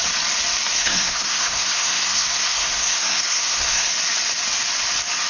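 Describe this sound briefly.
Ribeye steaks searing in hot olive oil in a cast iron skillet: a loud, steady sizzle.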